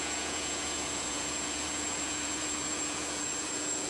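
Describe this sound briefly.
Large biogas-fuelled spark-ignition gas engine driving an electricity generator, running steadily at constant speed. The sound is loud and even, with a low hum and a steady tone under broad mechanical noise.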